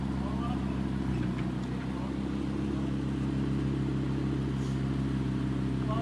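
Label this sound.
car engine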